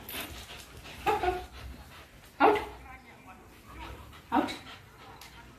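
A dog gives a short vocal sound about a second in while a puppy plays tug with a toy, between a woman's spoken commands.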